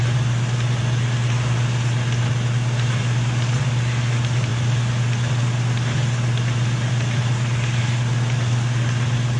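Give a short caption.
Baum 714 vacuum-feed paper folder running: a steady low hum from its motor and air pump under a continuous rushing clatter of rollers and sheets feeding through the folds.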